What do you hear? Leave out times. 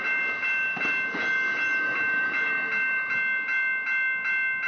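Level-crossing warning bell ringing steadily as bi-level commuter coaches roll past with wheel clatter.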